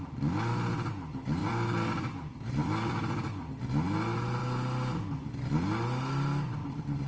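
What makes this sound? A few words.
motorcycle engine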